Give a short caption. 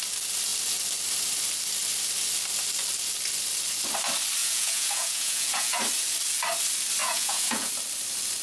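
Cubes of pork belly sizzling steadily in hot fat in a nonstick frying pan.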